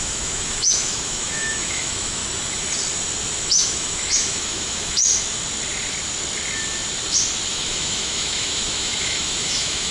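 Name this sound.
insects and bird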